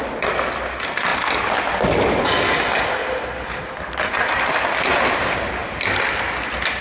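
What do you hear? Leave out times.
Ice hockey practice on an indoor rink: repeated sharp knocks and thuds of sticks striking pucks and pucks hitting the boards and glass, over the scrape of skate blades on the ice, with players' voices now and then.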